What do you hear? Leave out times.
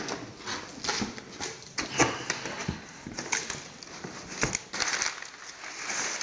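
Cardboard box flaps being opened and crumpled kraft packing paper being handled.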